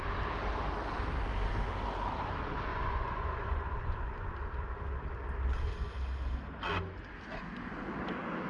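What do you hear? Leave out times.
Wind buffeting a handlebar-mounted camera microphone while riding a bike lane beside traffic, with road rumble and a steady hum.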